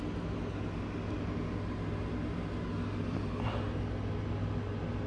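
Steady low machine hum, with a faint click about three and a half seconds in.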